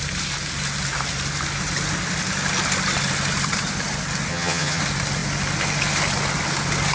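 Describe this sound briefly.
Engines of Land Rover 4x4s, a Series and a Discovery, running steadily at low revs as they crawl along a flooded trail, with some water trickling around the wheels.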